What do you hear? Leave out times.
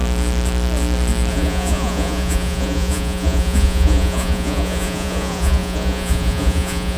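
Steady electrical mains hum, a constant low buzz with many overtones, with faint distant voices beneath it.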